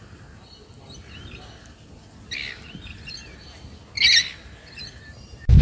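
A few short bird chirps against quiet background, the loudest just after four seconds in. Near the end, close footsteps start abruptly and loudly.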